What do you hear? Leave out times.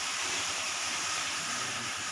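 A steady hiss.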